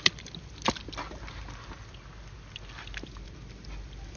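Metal bowl scooping and sloshing muddy water out of a hole in wet clay, with two sharp clicks in the first second.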